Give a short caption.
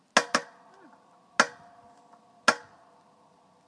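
Hand-pumped hydraulic log splitter being worked.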